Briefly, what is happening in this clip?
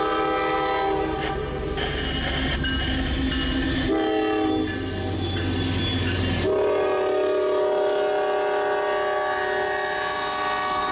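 Norfolk Southern freight train's diesel locomotives passing close, sounding a multi-note air horn.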